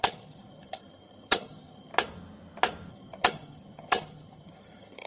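Hammer blows on a steel bearing race in the rear differential housing: six sharp metallic strikes, about two-thirds of a second apart, with a lighter tap about a second in.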